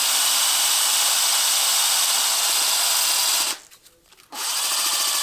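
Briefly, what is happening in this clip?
Electric drill spinning a wooden chisel handle chucked in it as a makeshift lathe, with sandpaper hissing against the turning wood.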